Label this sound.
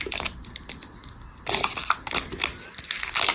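plastic wrapper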